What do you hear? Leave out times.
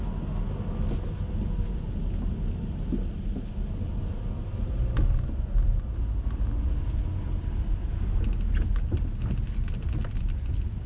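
A car driving on wet city streets.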